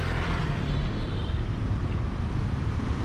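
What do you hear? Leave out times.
Street traffic ambience: a steady rumble of passing motor vehicles.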